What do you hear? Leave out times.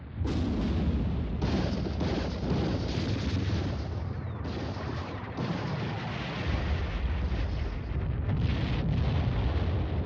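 Continuous battle noise: explosions and artillery fire with deep rumble and gunfire, loud throughout, changing abruptly several times as separate sections are cut together.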